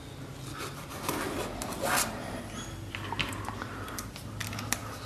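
Light handling sounds of a pen and a clear acrylic quilting ruler on a fabric square and cutting mat: soft scratches and rustles with a few small clicks, one as the pen is capped.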